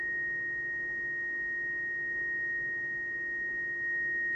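Steady, unwavering beat tone from a ham radio receiver's speaker: a signal generator's continuous-wave test carrier on 40 meters, received as interference over band hiss, with a fainter lower tone beneath. The tone has not yet been nulled by the Anan 8000's diversity phasing and gain controls, and grows a little louder about three and a half seconds in.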